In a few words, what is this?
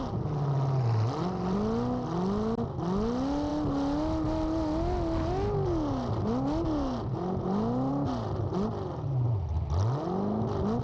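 car engine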